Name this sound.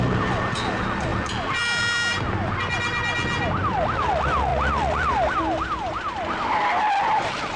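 siren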